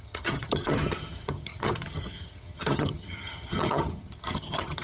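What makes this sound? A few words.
bricks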